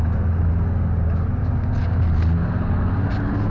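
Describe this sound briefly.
Four-wheel-drive engine working under load off-road, its pitch stepping up and down as the revs change.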